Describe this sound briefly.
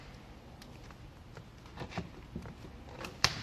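Avery gloss black vinyl wrap film being pulled taut by hand and worked down with a squeegee over a car grille.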